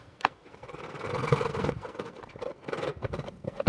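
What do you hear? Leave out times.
Backsaw cutting across a wooden block held in a plastic miter box.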